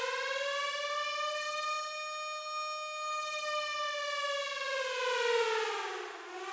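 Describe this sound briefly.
Air-raid siren wailing: its tone holds high.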